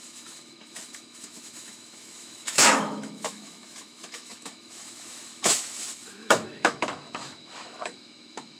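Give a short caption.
Sharp knocks and bangs against a metal dumpster, with stretches of plastic trash bags rustling as a reacher-grabber pokes through them. A faint steady high whine runs underneath.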